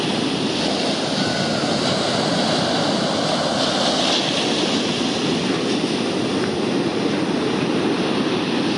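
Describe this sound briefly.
Ocean surf breaking on a sandy beach.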